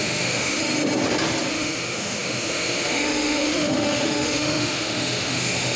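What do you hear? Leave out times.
Automatic roll-forming and hydraulic punching machine running: a steady machine hum.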